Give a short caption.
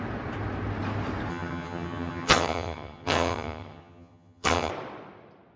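Four pistol shots in an indoor range, each a sharp crack with a ringing echo that dies away.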